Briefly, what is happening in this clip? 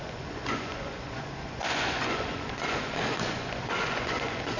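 Badminton rally.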